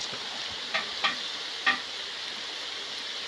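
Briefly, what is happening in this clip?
Khaja pastries deep-frying in hot oil in a large kadhai, a faint steady sizzle, with a few short clicks of the bamboo sticks used to separate and turn them.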